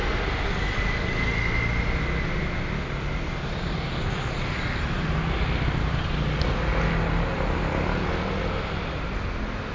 Shenghou St., Yilan City - Walking in the street
Walking in the street, Traffic Sound, Hot weather
Sony PCM D50+ Soundman OKM II